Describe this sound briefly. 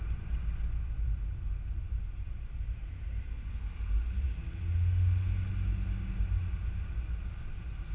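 A car driving along an asphalt road, heard through a camera mounted on the outside of the car: a steady, loud low rumble of wind and tyre noise, with a faint hum that rises and falls now and then.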